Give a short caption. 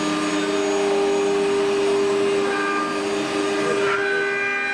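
Multi-spindle 4-axis CNC wood router running, several spindles whining at once in a steady chord of tones over a hiss of cutting as the bits carve curved wooden legs on rotary axes.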